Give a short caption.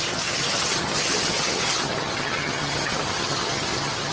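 Steady rushing of a fast-flowing river, with frying in a hot pan over a wood fire.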